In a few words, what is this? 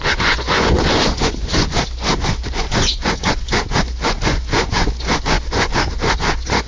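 cat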